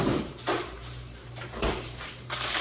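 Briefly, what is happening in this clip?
Kitchen handling sounds: a few scattered knocks and clunks.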